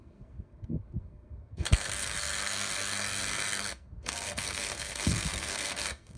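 MIG welding arc sizzling in two runs of about two seconds each, the first starting about one and a half seconds in after a click, with a short break between. The welds are joining a piece of scrap steel angle to a Land Rover chassis rail to hold its sections in alignment.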